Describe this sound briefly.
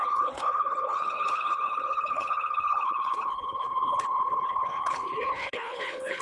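A crowd singing together with steady hand clapping.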